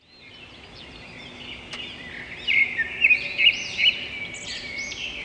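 Birds chirping, a quick run of many short high chirps. They fade in from silence and grow louder over the first few seconds.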